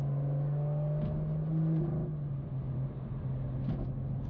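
BMW M2's N55 turbocharged inline-six with a catless downpipe, heard from inside the cabin, pulling with its pitch rising, then dropping at a gear change about two seconds in. A few sharp exhaust pops come through around the shift.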